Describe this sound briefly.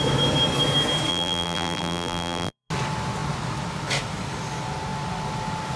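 Smoke alarm sounding a continuous high-pitched tone, set off by a newly installed Ruud 80+ gas furnace burning off its manufacturing oil, over the steady hum of the running furnace.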